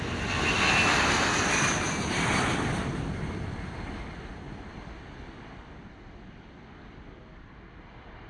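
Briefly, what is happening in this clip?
The four Pratt & Whitney F117 turbofan engines of a C-17A Globemaster III running at takeoff power, growing louder as it rolls down the runway and lifts off.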